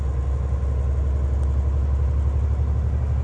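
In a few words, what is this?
vehicle engine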